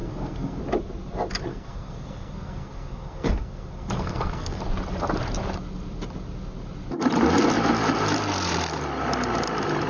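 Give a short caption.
An engine running steadily.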